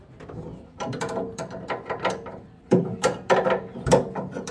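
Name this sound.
ratchet wrench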